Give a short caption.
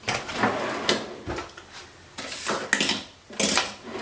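Hair styling tools and their cords handled and packed into a wooden vanity drawer: a steady run of knocks, clicks and clatter with rustling between them.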